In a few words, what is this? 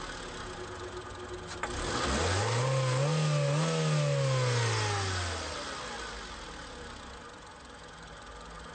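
car engine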